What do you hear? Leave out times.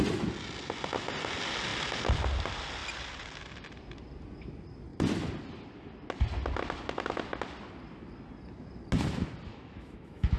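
Aerial fireworks shells bursting.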